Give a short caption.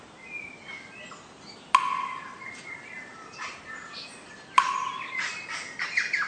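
Bird calls.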